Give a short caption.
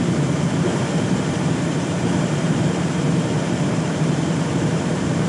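Siruba industrial overlock sewing machine with a roller puller attachment running continuously, stitching a fabric strip into piping cord: a steady, even mechanical whirr with a low hum.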